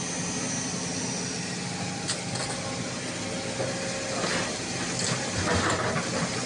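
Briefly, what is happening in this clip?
Sumitomo hydraulic excavator's diesel engine running steadily under load with a hiss, as it digs soil and swings it into a dump truck.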